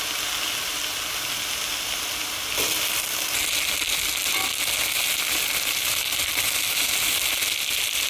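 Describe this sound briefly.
Napa cabbage wedges frying in a pan.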